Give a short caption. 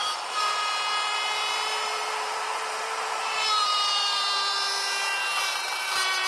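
Handheld router with a guide collar cutting dovetail tails and pins in plywood drawer parts on a dovetail jig: a steady motor whine over the noise of the cut, its pitch shifting a little as it works along the template.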